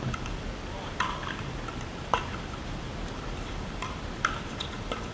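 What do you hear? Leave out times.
Outdoor pickleball play.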